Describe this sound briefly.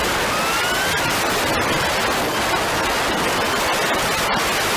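Loud, steady rush of wind over a moving camera's microphone at road speed.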